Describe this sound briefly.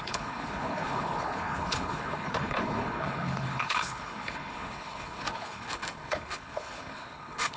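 Screwdriver clicking and tapping against the screws and housing at the back of a car steering wheel: a handful of sharp clicks spread out.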